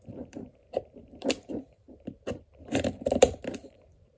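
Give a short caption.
Scissors snipping and scraping at a plastic toy capsule and its wrapping, with irregular clicks and crinkling as the plastic container is handled.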